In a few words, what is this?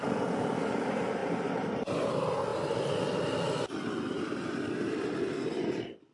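propane torch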